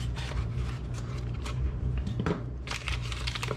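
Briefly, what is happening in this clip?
A small cardboard box being cut open and a foil-wrapped package slid out by hand: scattered scrapes, rustles and crinkles, over a steady low hum.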